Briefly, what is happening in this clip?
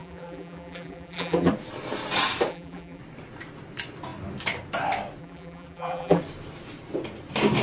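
A man eating spicy noodle soup with chopsticks: irregular slurps and breathy mouth noises, with light clicks of chopsticks and dishes.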